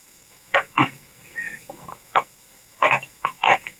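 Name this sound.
clicks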